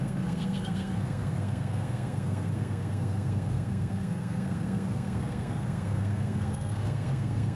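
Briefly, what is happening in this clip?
Car engine and road noise heard from inside the cabin while driving, loud and steady.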